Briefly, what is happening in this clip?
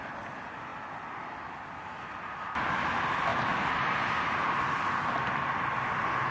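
Steady hiss of road traffic in a city, with no single vehicle standing out.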